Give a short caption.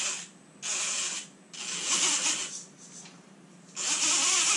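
Electric motor and geared drivetrain of an RC rock crawler whining in repeated short bursts as the throttle is blipped on and off.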